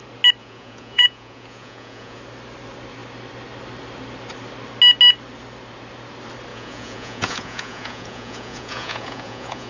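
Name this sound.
cordless phone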